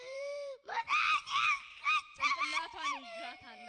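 A young girl screaming and crying out into a handheld microphone, amplified: a long held cry at the start, then a run of short, very high-pitched cries that rise and fall.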